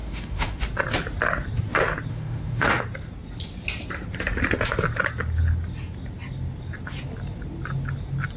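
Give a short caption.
A tangled cotton-rope toy with small plastic pieces being handled on a floor mat.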